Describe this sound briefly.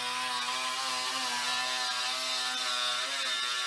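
Reciprocating saw cutting through a walk-in refrigerator's wall panel.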